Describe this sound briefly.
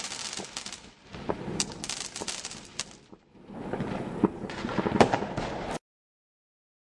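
Fireworks going off: a dense, continuous crackle punctuated by sharp bangs, with two brief lulls.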